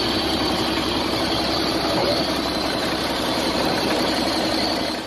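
Iveco Tector truck diesel engine idling steadily; the sound fades out near the end.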